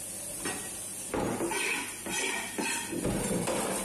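Knocks and clatter of kitchenware handled in a stainless-steel sink under a running tap, several loud irregular knocks in the second half over a steady hiss of water.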